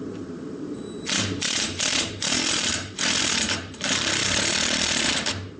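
Cordless impact driver hammering a 1/4-20 bolt through a 7/16 socket into a wooden board: a few short bursts, then one longer run, as the bolt head is sunk flush into the wood.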